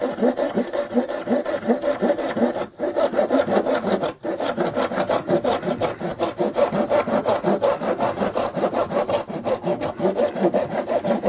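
Hand PVC saw cutting through the thick plastic 1.5-inch intake spigot of a Saniflo Sanicubic 2 pump unit, in quick, steady back-and-forth strokes with two brief pauses about 2.5 and 4 seconds in.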